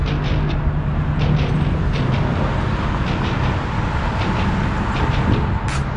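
Steady loud rumble of road traffic, with a scatter of light ticks and clicks throughout.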